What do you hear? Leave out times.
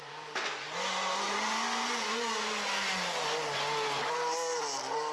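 Renault Clio rally car passing at stage speed.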